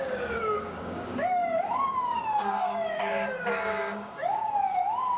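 Emergency-vehicle sirens wailing, two of them out of step, each sweeping quickly up in pitch and then sliding slowly down, over and over. A few short horn blasts sound about halfway through.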